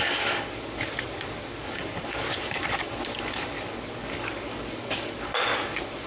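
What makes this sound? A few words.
handling noise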